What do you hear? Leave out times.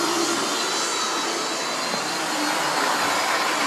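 Two Lima model Class 47 diesel locomotives running round a model railway layout.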